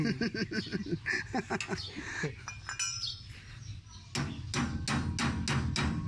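Hammer striking steel parts of a combine harvester's reaper header, a run of about seven blows at roughly three a second with a metallic ring, starting a little past halfway.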